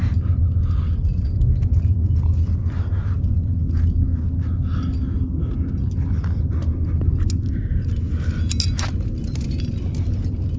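Climbing hardware clicking and clinking on a harness over a steady low rumble, with a brighter cluster of clinks about two-thirds of the way in. Near the end comes a short loud call that falls in pitch.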